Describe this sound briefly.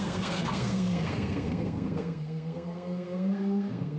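Rally cars racing past one after another on a closed stage, their engines revving hard and rising and falling in pitch through quick gear changes.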